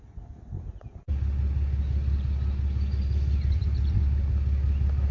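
Wind buffeting the microphone: a loud, steady low rumble that starts suddenly about a second in, with a few faint bird chirps above it.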